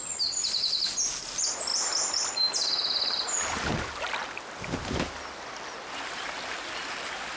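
Small birds chirping in quick high trills, then two sudden whooshes of a cormorant's wing beats as it takes off, and a steady rush of flowing stream water near the end.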